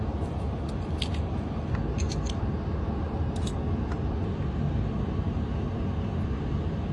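Blood cockle shells clicking lightly as they are handled and pried open, several short clicks in the first half, over a steady low hum.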